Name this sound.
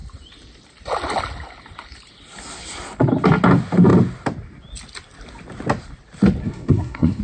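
canoe paddling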